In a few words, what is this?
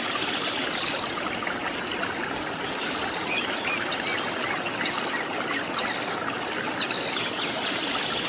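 waterfall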